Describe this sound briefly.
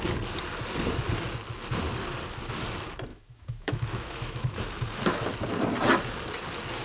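Louet XL drum carder being hand-cranked, its wire-toothed drums combing alpaca fiber while a small brush packs the fiber onto the big drum: a steady rushing hiss with a low rumble.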